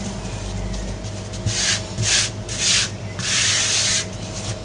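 A hand rubbing and brushing flour across a granite countertop, four short scraping strokes around the middle, over a faint steady hum.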